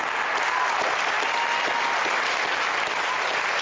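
Studio audience applauding, a dense, steady clapping that holds at a loud level.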